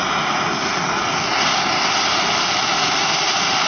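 Handheld gas torch burning with a steady hiss, its flame held on an aluminum snowmobile chain case to expand it around a stuck bearing. The sound gets slightly louder about one and a half seconds in.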